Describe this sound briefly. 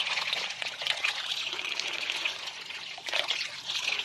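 A stream of water from a pipe pours into a plastic basin of water, splashing steadily as hands rub and rinse snails in it.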